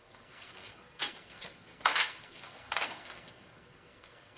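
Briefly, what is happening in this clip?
A handful of short rustles and scrapes from an electrical cord being handled and pulled.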